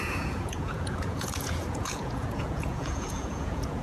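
A person biting into and chewing a piece of bolani, a deep-fried Afghan potato pastry, close to the microphone: a bite at the start, then wet mouth sounds with scattered short clicks.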